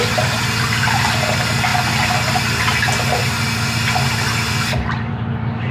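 Water running from a sink tap, cut off abruptly about five seconds in.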